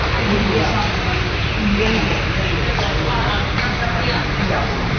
Morning in the park, Traffic Sound, Environmental sounds, Birdsong, A group of elderly people chatting
Binaural recordings
Taipei City, Taiwan, February 2014